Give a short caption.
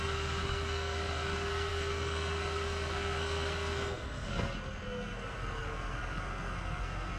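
Tow truck running with a steady mechanical whine over the engine's rumble, typical of its hydraulics or winch working.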